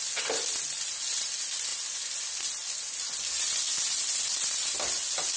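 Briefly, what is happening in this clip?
Chicken and sun-dried tomatoes frying in a pan.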